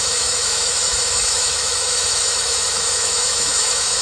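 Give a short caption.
Miniature steam locomotive hissing steam, steady for the first part.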